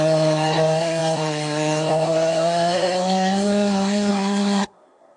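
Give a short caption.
Chainsaw running at high speed.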